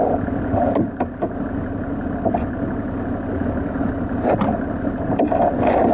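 Four-wheel-drive vehicle's engine running steadily at low revs, with several sharp knocks over it, the loudest a little under a second in.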